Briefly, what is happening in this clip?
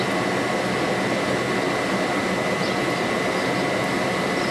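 Electric forge blower running steadily with a thin high whine, forcing air through a glowing coal forge fire.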